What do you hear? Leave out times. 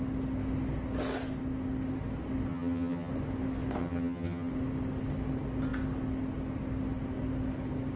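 Steady hum of kitchen machinery: a constant low tone over a low rumble.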